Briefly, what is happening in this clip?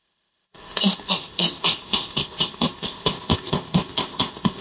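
A creepy laugh voiced for the ventriloquist dummy.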